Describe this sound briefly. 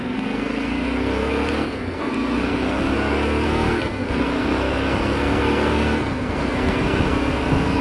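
Yamaha Ténéré 700's parallel-twin engine running at low, steady revs.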